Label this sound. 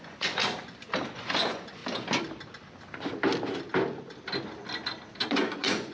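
equipment handling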